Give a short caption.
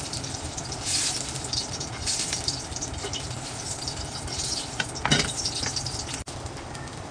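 Hot oil sizzling quietly in a stainless steel wok as fried eggplant pieces are lifted out with a spatula.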